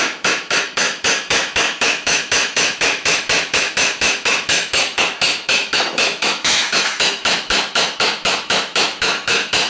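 A hammer striking the steel A2 front sight base of an AR-15 in steady, rapid blows, about four a second, knocking the loosened sight and gas block forward off the barrel.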